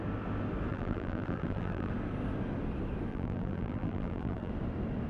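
Riding noise on a TVS Ntorq 125 scooter: wind rushing over the microphone with the single-cylinder engine running steadily underneath, a constant low hum.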